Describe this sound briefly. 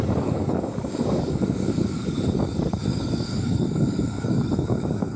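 Passenger train hauled by a CC206 diesel-electric locomotive passing close by: engine running and steel wheels rumbling on the rails as the coaches go past, with brief high-pitched wheel squeals on the curve.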